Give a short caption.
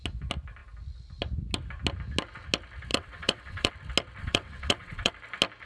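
Hammer driving a barbed fence staple into a wooden fence post.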